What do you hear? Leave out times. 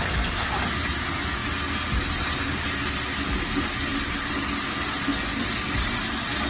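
Bathroom sink faucet running steadily, water pouring into the basin as plastic combs are rinsed under the stream.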